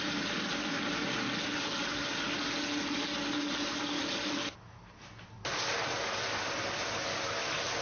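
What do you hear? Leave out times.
Bathroom tap running into a sink in two long stretches, each starting and stopping abruptly.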